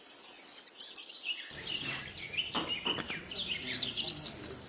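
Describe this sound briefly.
Small birds chirping and singing continuously.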